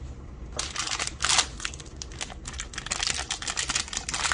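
Small plastic blind-bag wrapper crinkling as it is pulled and torn open by hand, starting about a second in with a louder rip shortly after.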